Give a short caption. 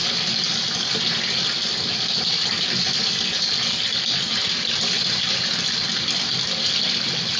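Water pouring steadily from a tap into a shallow tiled fish tank, splashing into the water below.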